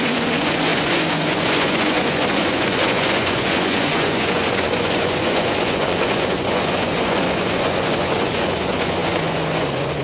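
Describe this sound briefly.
Caterham SP/300.R race car at speed on track from its open cockpit.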